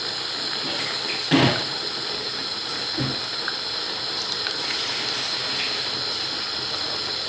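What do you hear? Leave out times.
A pot of lota-stem and dried-fish curry boiling hard in an aluminium pot on a gas burner, giving a steady bubbling hiss. Sharp metal clinks of kitchenware break through it.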